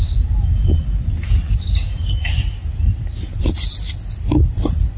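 Forest ambience: short high bird calls repeating about every two seconds over a low rumble, with a few sharp knocks about four and a half seconds in.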